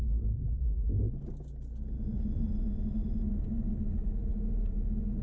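BMW Z4 driving at test-track speed: a steady low engine and road rumble heard from on board. About two seconds in, a faint high steady tone sounds for roughly a second and a half.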